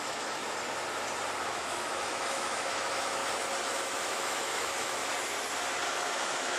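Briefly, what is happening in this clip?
Loram rail grinder train passing while grinding, its grinding stones on the rail making a loud, steady rush of grinding noise.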